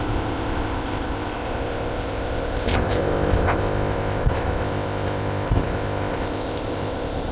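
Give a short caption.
Steady electric motor hum with a buzzy edge, with a few light clicks of a plastic ampoule being handled.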